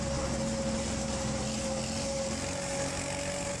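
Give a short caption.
Steady engine and road noise heard from inside a car travelling at speed, with a constant slightly wavering engine drone held at one pitch.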